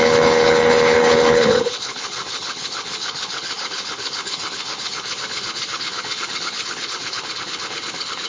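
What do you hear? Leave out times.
Model W. A. Coombers rotary steam engine running on compressed air from a small 2-gallon tank.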